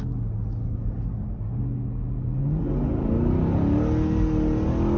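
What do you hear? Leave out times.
2019 Camaro SS's 6.2-litre V8 with its exhaust valves open, heard from inside the cabin.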